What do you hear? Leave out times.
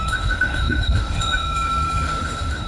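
Bull-driven Persian wheel (rehat) turning: a continuous high ringing squeal from the wheel's gearing over a low rumble of the turning mechanism.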